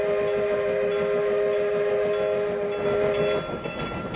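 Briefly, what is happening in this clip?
Steam locomotive running, with a steady rhythmic beat and rail clatter.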